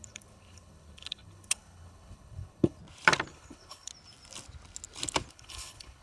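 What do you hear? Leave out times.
Bread dough being kneaded by hand in a plastic basin: irregular soft slaps and knocks.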